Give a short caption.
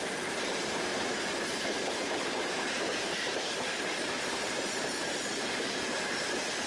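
Freight train of open-top gondola wagons rolling past behind a VL11M DC electric locomotive: steady loud rumble and clickety-clack of wheels over the rails, with a faint steady high whine.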